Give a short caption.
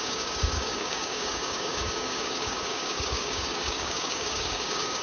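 Pork chunks and mushrooms in sauce sizzling steadily in a cast-iron skillet, with a faint steady high whine and a few soft knocks.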